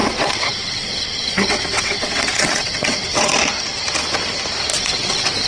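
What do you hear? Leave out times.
A steady chorus of night insects, with scattered knocks, scrapes and rustles as a PVC tube eel trap is handled.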